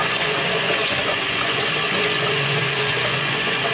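Kitchen tap running steadily into a stainless steel sink, the stream splashing into and over a small plastic test tube held under it as it fills.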